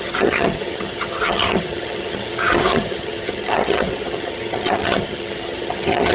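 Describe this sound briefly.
Kitchen knife cutting a green bell pepper on a cutting board.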